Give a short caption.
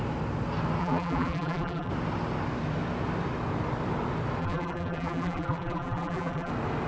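Outdoor traffic noise: a steady drone of passing vehicles.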